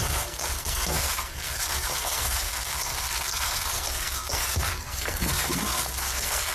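A plastic-gloved hand tossing and squeezing dressed julienned radish and green laver seaweed in a stainless steel bowl: soft, irregular wet squishing and rustling, with one sharper thump about four and a half seconds in.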